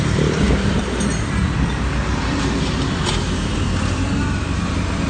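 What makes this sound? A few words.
traffic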